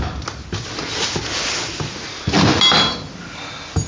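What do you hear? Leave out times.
Steel tire irons prying and scraping as a garden tractor tire's bead is levered onto its wheel rim by hand, with irregular metal clanks and knocks, some briefly ringing.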